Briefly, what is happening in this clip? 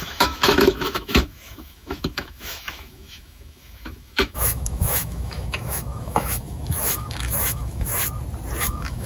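Black plastic carrying case of a portable butane camp stove being closed: a few knocks and clicks of the plastic lid and latch.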